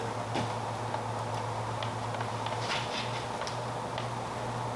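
A handful of short, sharp clicks at irregular intervals over a steady low hum.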